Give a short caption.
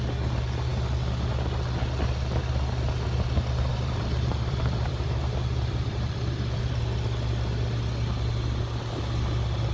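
Biplane's piston engine running steadily in flight, a constant low drone, with wind rushing over the open cockpit.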